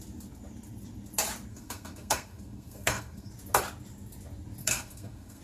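Serving spoon knocking against the side of a metal cooking pot as it stirs soft cooked rice and milk for curd rice: about six short, sharp knocks, roughly one a second.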